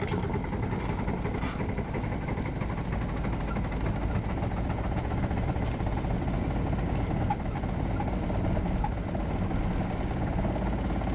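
Car diesel engine running on its own just after a hard cold start in severe frost, idling steadily without a break.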